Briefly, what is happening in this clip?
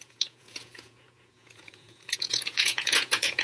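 Folded thick paper crinkling and rustling as a cut paper snowflake is unfolded.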